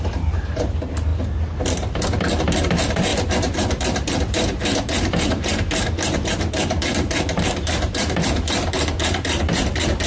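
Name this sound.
ratchet wrench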